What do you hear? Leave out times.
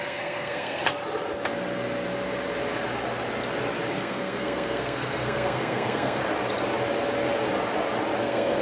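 Dyson Cinetic Big Ball bagless upright vacuum running steadily as it is pushed over a woven rug: a constant motor whine over the rush of air.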